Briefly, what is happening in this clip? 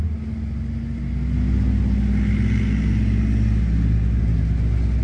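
Diesel engines of heavy tracked armoured vehicles, Leopard battle tanks and a Marder infantry fighting vehicle, running loud and low as they drive through mud. The engine pitch rises and falls several times as they rev.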